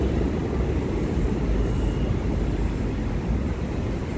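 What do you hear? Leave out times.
Steady low rumble of city background noise, with no distinct events.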